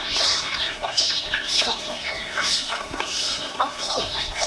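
Chickens clucking and birds chirping: a busy run of short, high chirps one after another.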